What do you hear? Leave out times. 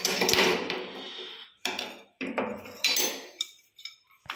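Metal clinks and scrapes from a chrome angle valve being handled and turned on its wall fitting.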